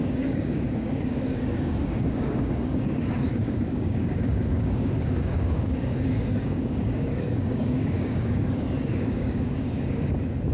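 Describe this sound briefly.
A train rolling past, its wheels running steadily on the rails, with a steady hum under the rumble.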